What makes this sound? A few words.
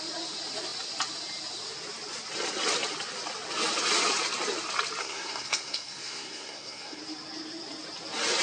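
rustling leaves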